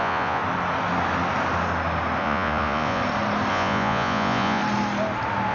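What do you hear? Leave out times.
Motorcycle engines running amid road traffic noise.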